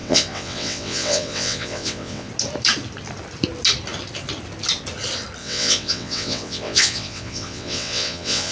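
Close-up eating sounds: chewing and mouth smacks, with fingers working through rice and chicken on a shared plate. A few sharp clicks stand out, the loudest about two and a half and three and a half seconds in.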